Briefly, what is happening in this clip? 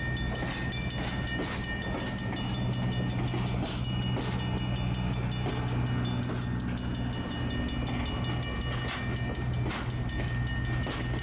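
Norfolk Southern GP40-2 diesel-electric locomotive, an EMD two-stroke V16, running loudly with a steady low engine drone as the train moves, with scattered clicks and knocks from the wheels and cars.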